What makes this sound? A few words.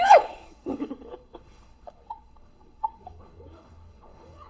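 woman squealing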